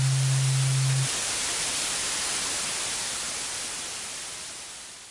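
Static-like hiss that fades out slowly over several seconds, with a steady low hum during roughly the first second.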